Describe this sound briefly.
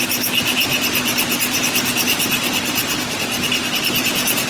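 Fine wet-and-dry sandpaper, rolled on itself, rubbed quickly back and forth on a small plastic model part.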